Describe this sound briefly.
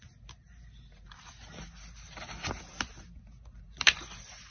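Paperback picture book being opened and its pages turned by hand: soft paper rustling.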